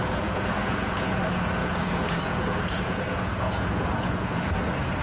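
A metal spoon stirring shredded timun suri (cucumber melon) in a glass bowl, with faint clinks against the glass now and then and one sharper click near the end.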